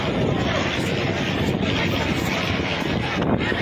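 Steady wind buffeting the microphone on a ship's open deck over a low engine rumble, with a crowd of passengers chattering.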